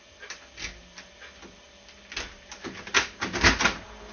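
Keys clinking and clicking at a window's lock handle, as a key is worked in the lock. A few faint clicks come first, then a quick run of louder clicks and rattles about two and a half seconds in.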